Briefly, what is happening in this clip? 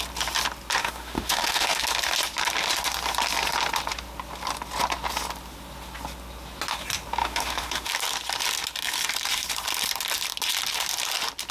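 Parchment paper crinkling and rustling in irregular bursts as it is folded and pressed around a sandwich.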